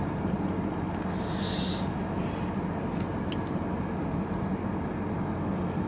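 Steady low rumble inside a car, with a brief rustle of a plastic sushi container about one and a half seconds in and a couple of small clicks a little later.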